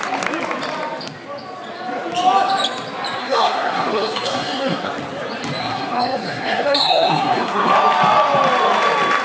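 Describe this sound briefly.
Live gym sound of a basketball game: a ball dribbling on the hardwood court, sneakers squeaking, and players and spectators calling out in a large hall.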